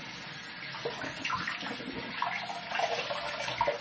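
Hot water running steadily from a bathroom sink tap.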